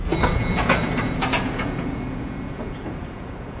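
Elevator arrival chime: a single bright ding about a third of a second in, ringing and fading over a second or so, with a few light clicks and a low hum.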